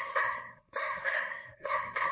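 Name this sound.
rubber chicken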